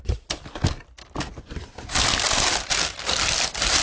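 A few scattered taps and knocks as a cardboard lens box is opened and handled, then, from about two seconds in, a clear plastic bag crinkling continuously as it is pulled off the lens pouch.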